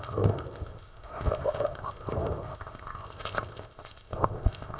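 Shallow seawater sloshing and gurgling, broken by a few short knocks; the loudest knock comes near the end.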